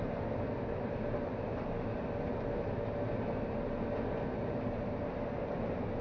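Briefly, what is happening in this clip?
Combine harvester harvesting corn, heard from inside its cab: a steady drone of engine and threshing machinery with a constant hum, unchanging while it works along the rows under load.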